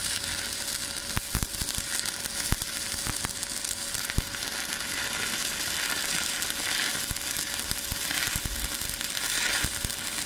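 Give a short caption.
Stick (SMAW) arc welding.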